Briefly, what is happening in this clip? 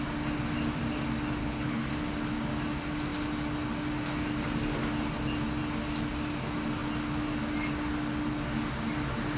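John Deere tractor's diesel engine running steadily while potatoes tumble out of the raised Krampe tipper body onto the heap.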